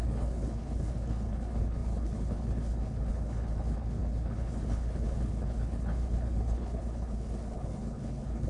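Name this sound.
car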